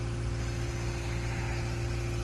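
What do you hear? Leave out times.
2017 ASV RT-120 Forestry compact track loader's diesel engine running.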